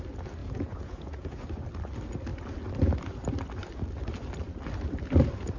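Footsteps on a paved path, a run of light regular steps, with two heavier thumps about three seconds and five and a half seconds in.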